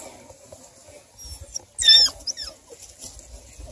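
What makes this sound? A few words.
puppy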